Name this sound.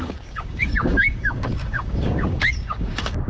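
dog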